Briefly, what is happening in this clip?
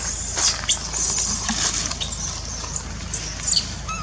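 Baby long-tailed macaque screaming in distress.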